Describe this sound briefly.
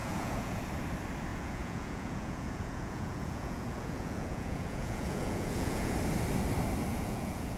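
Sea surf breaking and washing up a sandy beach.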